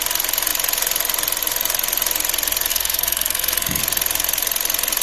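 Car engine idling steadily, heard close up in the engine bay, with one brief low thump about three and a half seconds in.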